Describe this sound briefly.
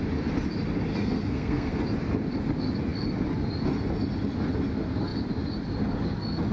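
A consist of three Alco RS-11 diesel locomotives moving light, their turbocharged V12 diesels running with a steady low rumble.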